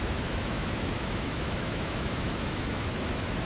Gruia, Klausenburg, Rumänien - Cluj, Someșul Mic, smal dam
At the river Someșul Mic, that leads through the city of Cluj at a a small dam. The sound of the hissing, speeded up water.
international city scapes - field recordings and social ambiences